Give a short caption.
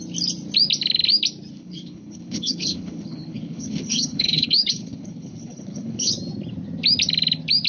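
Female ashy tailorbird (prenjak) calling.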